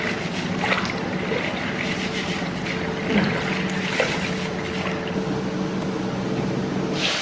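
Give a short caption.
Sliced onions frying in hot oil in a large steel cauldron, over a steady hum.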